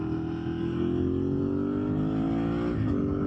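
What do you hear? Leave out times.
Ducati 1098S sport bike's L-twin engine running under way.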